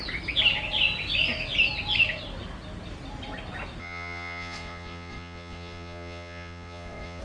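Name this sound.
bird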